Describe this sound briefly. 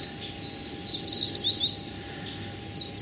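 Small songbirds chirping in short, rapid twittering phrases, four bursts in all.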